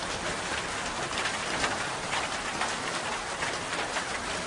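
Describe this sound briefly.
Steady, fairly heavy rain, with many separate close drop hits ticking through the even hiss.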